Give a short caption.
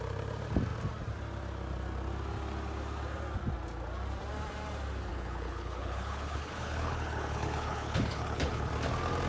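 Forklift engine running steadily, with a few sharp knocks and clunks along the way.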